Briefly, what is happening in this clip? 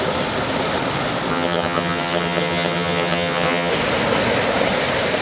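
River water flowing steadily, a constant rushing noise.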